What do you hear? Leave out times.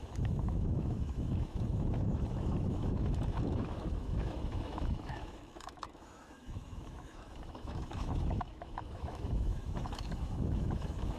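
Mountain bike riding fast down dirt and stony singletrack: tyres rolling and crunching over dirt and loose stones, and the bike rattling and clattering over bumps, with wind buffeting the microphone.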